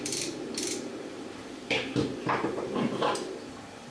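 Spinning reel's drag clicking in an even ratchet of about two to three clicks a second, then, about two seconds in, a few sharp knocks and rattles of metal reels being handled on the table.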